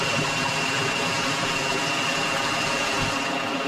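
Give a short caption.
Steady rushing of a rainforest stream.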